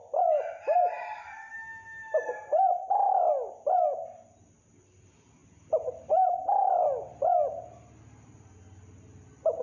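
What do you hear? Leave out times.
Spotted dove (tekukur) cooing.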